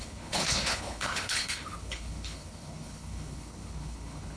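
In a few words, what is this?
closet door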